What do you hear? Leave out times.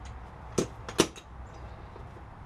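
About four sharp metal clinks and knocks of hand tools against steel suspension parts.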